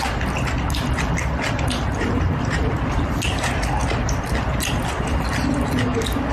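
Chewing of papaya salad and raw vegetables, with many short wet clicks and crackles from the mouth and from fingers picking through the salad. A brief low hum sounds about five and a half to six and a half seconds in.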